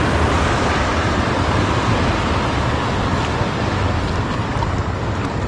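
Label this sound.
weir water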